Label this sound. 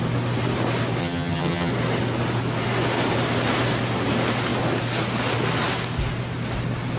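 bedding rustling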